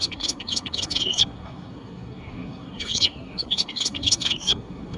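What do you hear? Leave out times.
Goldfinch calling.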